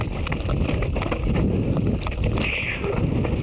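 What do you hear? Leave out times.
Mountain bike descending a rocky trail: tyres clattering and crunching over loose stones and gravel, with many small knocks from the bike and wind buffeting the microphone.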